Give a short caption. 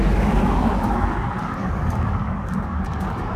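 Road traffic.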